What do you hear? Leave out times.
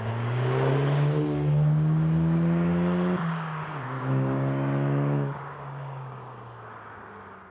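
Skoda Octavia RS 2.0 TSI turbo four-cylinder with a Supersprint catback exhaust (centre pipe, Y-pipe and twin mufflers), accelerating hard through the gears. The pitch climbs in each gear and drops at each upshift.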